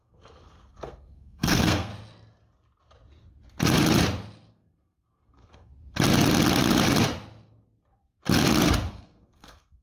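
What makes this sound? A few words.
two-stroke engine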